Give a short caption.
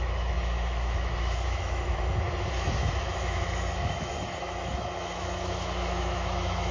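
David Brown 1494 tractor's four-cylinder diesel engine running steadily under load while driving a Massey Ferguson disc mower through grass. It grows louder as the tractor approaches.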